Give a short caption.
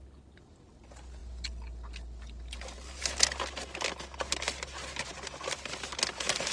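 Mouth chewing a bite of hot dog, with faint wet clicks over a low rumble.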